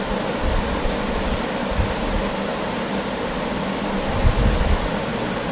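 Steady room background noise: an even, fan-like hiss with a faint high whine running through it. A few soft low bumps come about four and a half to five and a half seconds in.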